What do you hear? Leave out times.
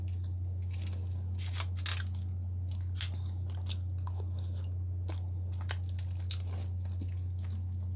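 Close-miked eating sounds: chewing of baked salmon, with scattered wet clicks and small crackles.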